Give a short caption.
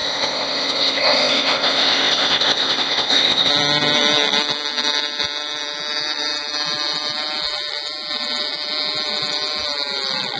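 Small engine of a radio-controlled floatplane running at a high-pitched whine as it taxis across the water.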